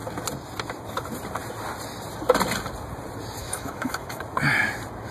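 Spark plug wire being routed back through its plastic clips in the engine bay: scattered small clicks and rattles, with a sharper click about two and a half seconds in.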